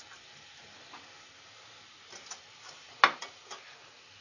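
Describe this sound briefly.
Sugar and water heating in a non-stick wok, stirred and scraped with a wooden spoon.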